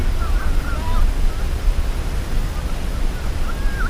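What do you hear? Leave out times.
Wind buffeting the microphone as a steady low rumble.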